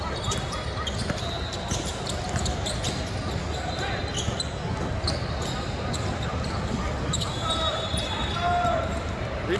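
Basketball game play on a hardwood court in a large, echoing hall: a ball bouncing, repeated sharp knocks and short high squeaks over a steady background of hall noise. Voices call out on and around the court, most clearly late on.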